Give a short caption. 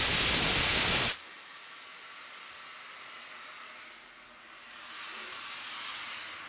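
Steam locomotive's cylinder drain cocks blowing off steam as the engine starts away.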